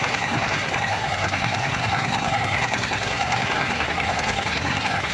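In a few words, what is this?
boat engine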